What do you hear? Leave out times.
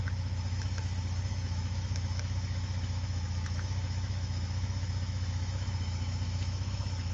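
Senator's C30NE straight-six engine idling steadily, running while the scan tool reads its live data.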